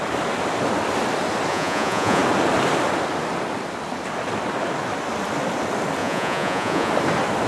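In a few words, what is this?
ocean waves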